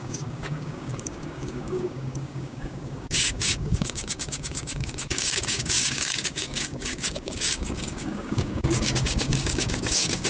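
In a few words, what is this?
brush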